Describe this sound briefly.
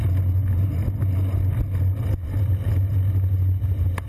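Heavy, steady low rumble of a bicycle riding over wet city streets, picked up through the seat post by a GoPro in its housing.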